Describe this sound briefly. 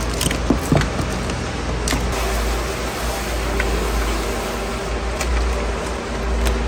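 Wet clear paint protection film being stretched by hand and pressed down with a plastic squeegee: scattered crinkles and clicks of the plastic sheet over a steady low hum.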